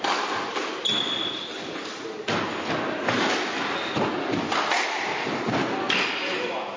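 Squash rally: sharp racket strikes and the ball smacking the court walls, about one a second, each ringing with echo in the enclosed court.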